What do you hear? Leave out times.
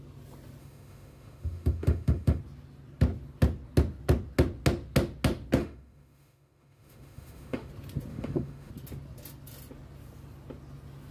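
Hammer tapping pins through a strip of carpet into a wooden door frame overhead.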